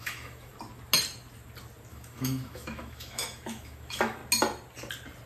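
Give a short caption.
Metal spoon and chopsticks clinking and scraping against ceramic bowls during a meal: scattered light clicks at an uneven pace.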